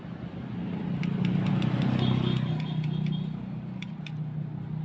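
Engine degreaser being sprayed onto a motorcycle's side-stand spring: a hiss of spray, loudest about two seconds in, over a steady low engine hum, with a few light clicks.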